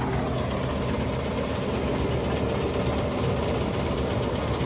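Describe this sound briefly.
Swaraj 855 tractor's diesel engine running steadily under load as it drives a straw reaper, the reaper running with it in one continuous drone.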